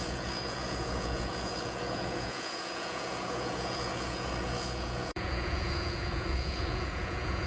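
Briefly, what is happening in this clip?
Case IH tractor's diesel engine running steadily with a high whine over it, heard in several short clips spliced together, its pitch shifting at each cut.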